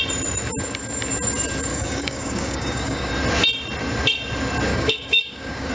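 Amtrak passenger cars rolling slowly along the platform with a steady rumble and several brief high-pitched squeals. The train appears to come to a stop partway through.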